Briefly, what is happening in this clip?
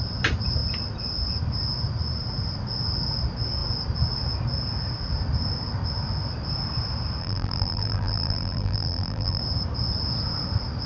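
Crickets chirping in a steady, evenly pulsing high trill.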